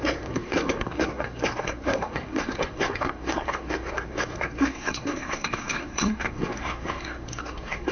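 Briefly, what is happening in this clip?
A person chewing crunchy food close to the microphone: many small, irregular crunches.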